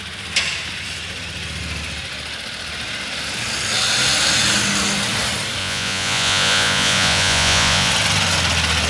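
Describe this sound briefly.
Street traffic: a heavy vehicle's engine running close by with a steady low hum.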